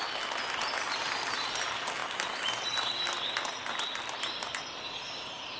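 Stadium crowd applauding, the clapping slowly dying away to scattered claps.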